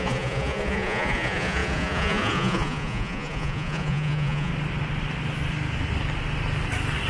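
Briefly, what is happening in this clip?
Cars passing on a rain-wet street, their tyres hissing on the wet road over engine rumble.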